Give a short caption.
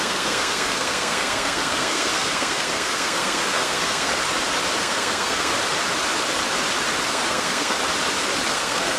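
Mountain river flowing: a steady, unbroken rush of water.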